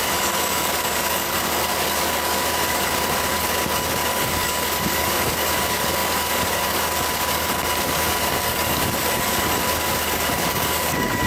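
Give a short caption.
Steady, loud noise of a helicopter in flight.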